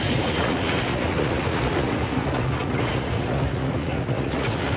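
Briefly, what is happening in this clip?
Vintage electric tram running along its track.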